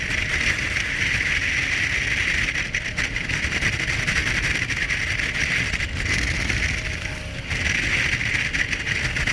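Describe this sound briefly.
Jet boat running at speed on a river.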